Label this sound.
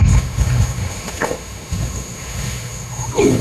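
microphone handling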